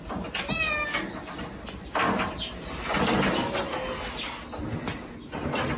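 A kitten gives one short, high meow about half a second in, amid knocks and rattles of a wire cage as the kittens scramble and climb the bars after a teaser toy; the loudest knock comes near the middle.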